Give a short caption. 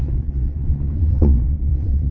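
Low rumble inside a Mazda 5's cabin as it drives over a rough gravel road, tyre and road noise growing louder, with a few sharp knocks from the car.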